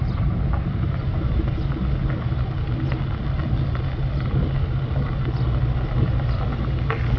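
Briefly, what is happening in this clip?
Old Paykan sedan's four-cylinder petrol engine running at low speed as the car rolls over a gravel road, with small crackles from the tyres on the stones.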